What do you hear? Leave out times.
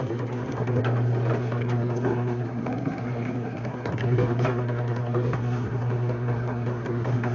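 Drill press fitted with a 1/4-inch hollow mortising chisel, switched on just as it begins and running steadily with an even motor hum while the chisel is fed down into an oak post to finish a mortise. A few brief scraping bursts come as the chisel cuts the oak.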